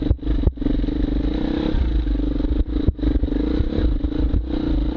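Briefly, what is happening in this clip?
Husqvarna FE250 four-stroke single-cylinder enduro motorcycle running along a rough trail, its engine note rising and falling with the throttle. Frequent sharp knocks and clatter come from the bike over rough ground.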